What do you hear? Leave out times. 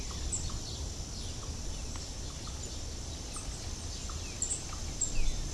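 Wild birds singing and chirping, many short quick notes scattered throughout over an even high-pitched hiss.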